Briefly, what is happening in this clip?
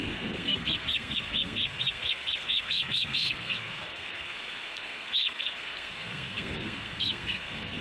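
Osprey calling.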